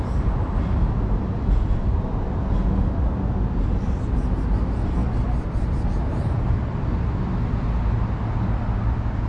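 Steady low rumble of street traffic noise, with a few faint light ticks now and then.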